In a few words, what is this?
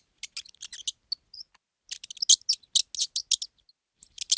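swan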